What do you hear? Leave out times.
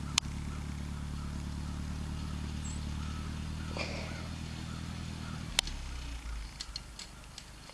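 Massey Ferguson 35 tractor engine running steadily as the tractor pushes snow with its front blade, with a few brief sharp sounds along the way.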